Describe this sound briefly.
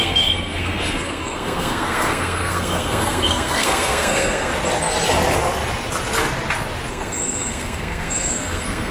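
Road traffic on a busy city street: vehicles passing close by.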